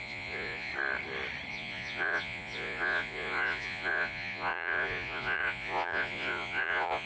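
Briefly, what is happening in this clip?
Frogs croaking.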